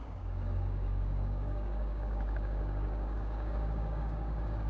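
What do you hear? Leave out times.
Unimog 421's four-cylinder diesel engine running steadily at low revs through off-road trial ground.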